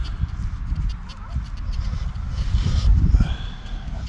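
Wind buffeting the microphone: a low, irregular rumble that swells about three seconds in, with faint scattered clicks.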